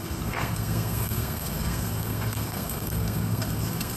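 Seafood grilling: scattered light ticks and pops from the grill, one sharper pop about two and a half seconds in, over a steady low hum.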